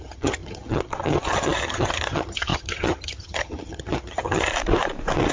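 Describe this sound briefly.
Close-miked crunching and chewing of shaved ice heavily coated in purple sweet potato powder.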